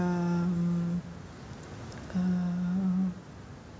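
A person's voice making two long, level "uhh" hesitation sounds while searching for words, each about a second long, the second starting about two seconds in.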